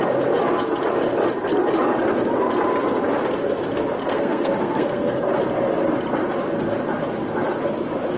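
Showman's steam road locomotive driving slowly past, its engine working steadily with clanking of the motion and many short knocks and clicks.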